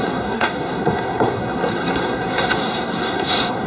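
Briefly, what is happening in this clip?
A sheet of posterboard being bent over by hand and pressed flat into a fold. The board gives a few sharp crackles and snaps as it flexes, with soft swishes of palms sliding over it.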